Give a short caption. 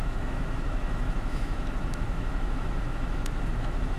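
Steady low rumble of a car idling, heard from inside the cabin, with a few faint clicks.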